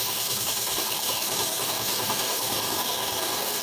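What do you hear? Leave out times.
Belt grinder running with a steel knife blade held against its abrasive belt, grinding the bevel.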